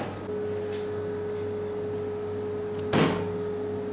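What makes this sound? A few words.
machine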